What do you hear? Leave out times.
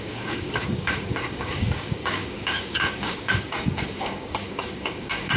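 A spoon scraping and tapping against a small bowl as wheat flour is scraped out into a mixing bowl.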